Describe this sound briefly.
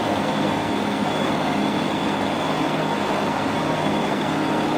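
Rotax 912 flat-four engine and propeller of a Skyranger microlight droning steadily in cruise, heard from inside the cockpit with wind rush.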